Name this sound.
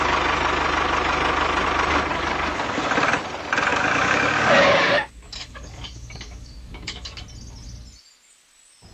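tractor engine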